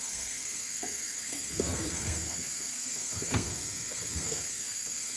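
A blue enamel roasting pan knocking and scraping a few times on the wire oven rack as it is slid out of the oven, over a steady hiss.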